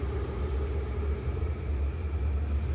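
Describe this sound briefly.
A London Underground 1996 Tube Stock Jubilee line train pulling out of the station.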